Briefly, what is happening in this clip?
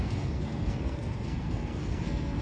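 Freight train's wagons rolling past steadily.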